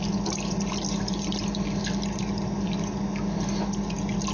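Water poured from a plastic bottle onto a soapy hand, splashing and dripping irregularly into a glass measuring jug, over a steady low hum.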